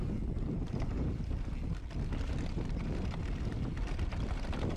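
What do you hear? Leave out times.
Wind rushing over the microphone of a camera riding on a downhill mountain bike descending a dirt trail, mixed with tyres rumbling over the dirt. Scattered knocks and rattles from the bike and its suspension come through.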